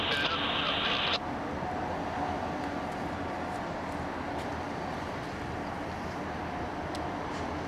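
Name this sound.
locomotive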